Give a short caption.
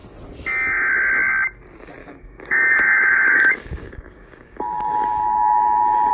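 Emergency Alert System tones from a portable radio's speaker.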